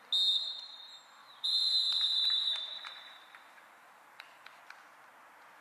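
Referee's pea whistle blown twice, a short trilling blast and then a longer one of about a second. Together with a blast just before, this makes the three-blast pattern that signals full time.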